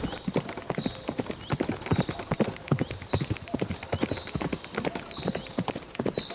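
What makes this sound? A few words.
horse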